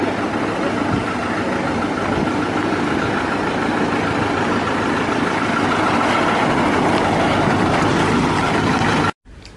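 A motor vehicle engine running steadily with a faint whine, slowly growing louder, then cutting off suddenly near the end.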